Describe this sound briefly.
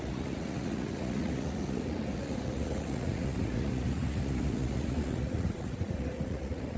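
Wind buffeting the microphone over a steady low machinery hum.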